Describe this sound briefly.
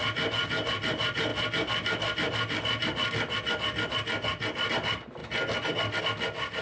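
Carbide blade of a Kutz-All hand saw sawing through a steel bolt clamped in a vise: rapid back-and-forth rasping strokes of metal on metal, with two short pauses.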